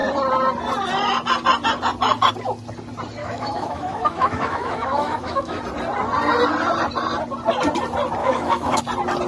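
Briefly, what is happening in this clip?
A flock of Rhode Island Red, Barred Plymouth Rock and Black Australorp hens clucking and calling over one another, with scattered sharp clicks and a steady low hum underneath.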